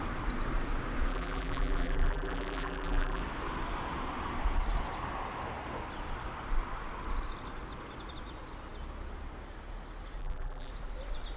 Viseu, fifth floor H18.30